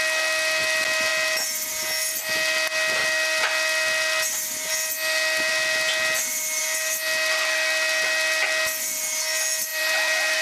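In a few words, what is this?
table saw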